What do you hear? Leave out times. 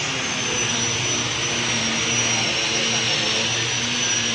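A steady machine drone with a high whine that wavers slightly in pitch, over a hiss.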